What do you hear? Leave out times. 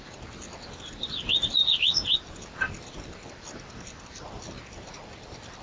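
House finches at a nest chirping: two bursts of rapid, high, down-slurred chirps.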